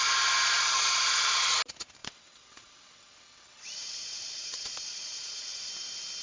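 Belt sander grinding the corners of steel doubler plates round, loud and steady, cutting off abruptly about one and a half seconds in. After a few clicks, a steady, quieter welding hiss with a thin high whine starts about three and a half seconds in as the pieces are welded.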